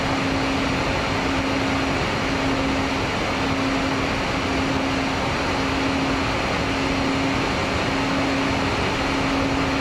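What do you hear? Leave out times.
MFD 1800 Twin FPV plane's twin electric motors and propellers in steady cruising flight, heard from its onboard camera with a constant rush of airflow.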